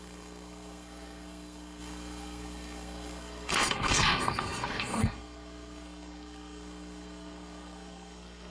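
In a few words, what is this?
mains hum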